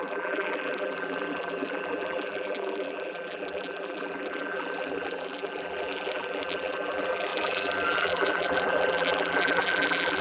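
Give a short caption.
Embraer KC-390's turbofan engines running on the runway.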